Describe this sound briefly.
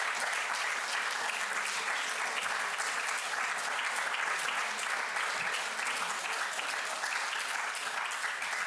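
Audience applauding.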